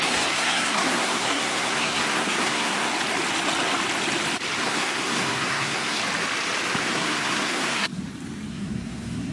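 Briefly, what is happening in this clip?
Small mountain stream running over rocks: a steady rush of water.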